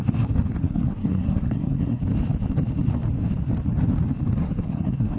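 Heavy, steady wind buffeting on the microphone of a camera riding on a moving motorcycle, a dense low rumble with the ride's road noise underneath.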